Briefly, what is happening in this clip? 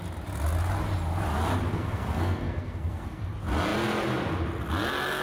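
Alien Invasion monster truck's supercharged V8 engine revving hard, the pitch rising and falling again and again as the truck drives and turns on the dirt, with brief drops in between.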